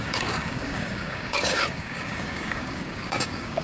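Metal spatula clanking and scraping against a steel wok while stir-frying snail meat: three sharp clanks, the middle one a quick run of strokes, over a steady low hiss.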